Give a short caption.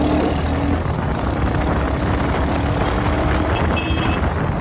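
Motorcycle riding along the road: a steady engine note under constant wind and road noise.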